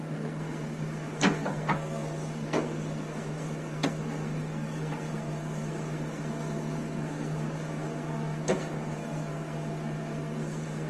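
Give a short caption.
Scattered sharp clicks and taps from hand tools and wire connectors being worked on the ultrasonic cleaner's stainless steel housing, over a steady low hum.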